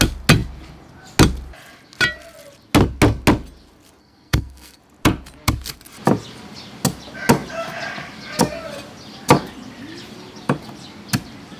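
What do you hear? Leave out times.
Meat cleaver chopping garlic and green vegetables on a thick round wooden chopping board.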